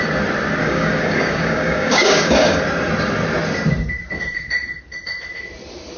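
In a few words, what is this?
retching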